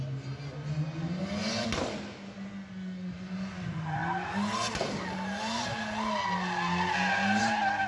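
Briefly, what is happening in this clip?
A drifting car with its engine held at high revs, the pitch dipping briefly and climbing again as the throttle is worked.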